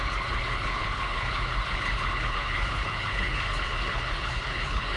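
Model train of ten boxcars behind a GP7 model locomotive running on the layout: a steady, even running noise of wheels on track and the locomotive's motor.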